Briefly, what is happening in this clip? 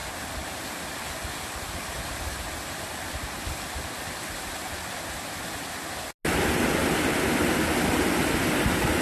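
A small waterfall and stream cascading over rocks: a steady rushing of water.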